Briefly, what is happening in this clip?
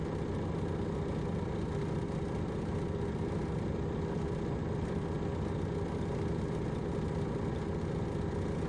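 Detroit Diesel Series 60 diesel engine of an MCI D4000 transit coach running steadily, an even hum that holds the same pitch and loudness throughout.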